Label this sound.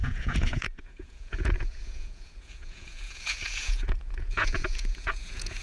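skis on snow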